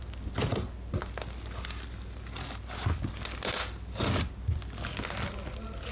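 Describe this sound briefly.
Butter slime being kneaded, squeezed and pulled apart by hand, making irregular crackles, sticky tearing sounds and sharp little pops.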